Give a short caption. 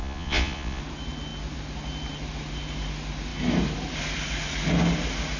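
Pt47 steam locomotive arriving.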